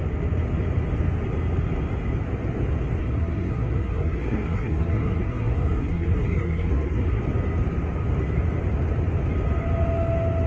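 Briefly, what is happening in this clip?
Steady interior running noise of a Nankai 6000-series stainless-steel electric train in motion: a low rumble of wheels on rail and traction equipment.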